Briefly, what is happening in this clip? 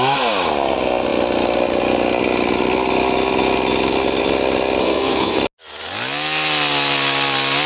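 Two-stroke chainsaw running at high revs, its pitch sinking and climbing again and again as it loads up and frees in the cut of dead pine.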